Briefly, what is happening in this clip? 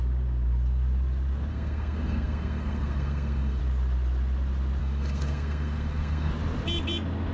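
A 4WD driving slowly along a sandy bush track.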